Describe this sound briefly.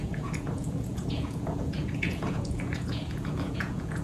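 A cat eating wet canned turkey from a bowl: faint, irregular wet chewing and smacking over a low steady hum.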